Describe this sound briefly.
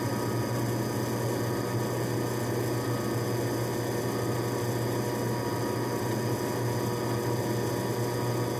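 Drill press motor running with a steady, even low hum while the spinning bit is fed into a pre-spotted hole in an aluminium plate.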